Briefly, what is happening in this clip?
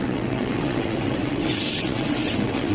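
Steady low hum of background noise.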